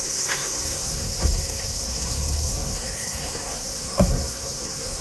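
Steady high-pitched chorus of summer insects, with two soft low thumps about one and a half seconds in and again near four seconds.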